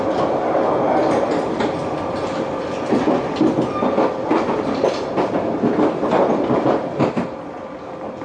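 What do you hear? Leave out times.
Inside a JR Shikoku 8000 series electric express train running in to its terminal stop.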